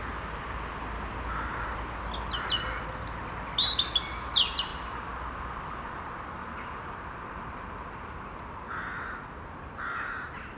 Maintenon, France - Crows war
In this private wood, nobody is going and crows are living. Every evening, they talk about their day, it makes very noisy screams you can hear every winter early on the evening (something like 5 PM). I put a microphone in the forest and went alone in the kindergarden just near. At the beginning of the recording, a blackbird sing very near the recorder. A plane is passing by and after, the crows make war, as every evening. This is christmas and there's a lot of cars driving the small street called rue Thiers.